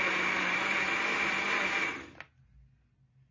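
Electric countertop blender running at speed, churning strawberries with cream and sugar into a thick paste before the milk goes in. It is switched off a little past halfway and the motor winds down quickly to near quiet.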